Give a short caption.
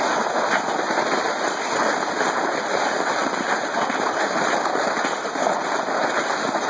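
Plastic sled sliding over packed snow while being towed, a steady scraping hiss that never lets up.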